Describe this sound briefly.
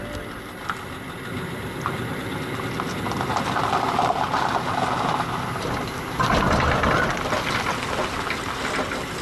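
A boat on its trailer being towed up a ramp: the tow vehicle's engine running steadily under the rattling and clunking of the trailer.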